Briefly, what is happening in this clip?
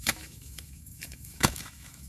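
A wooden stick jabbed down into a hole in dry, hard-packed mud, giving six sharp knocks at irregular intervals.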